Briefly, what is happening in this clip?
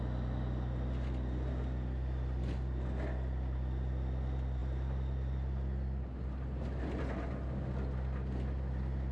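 Diesel engine of a Peterbilt 362 cabover semi truck running steadily while driving, its pitch changing a few times.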